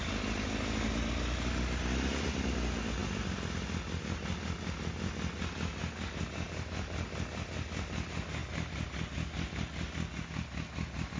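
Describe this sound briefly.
A motorcycle engine running on its first start, idling with a steady beat.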